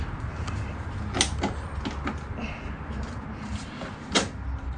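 Light metallic clicks and knocks of the exhaust-mount bolt and spacer being handled at a motorcycle's rear footrest hanger, with two sharper knocks, one about one and a half seconds in and one near the end.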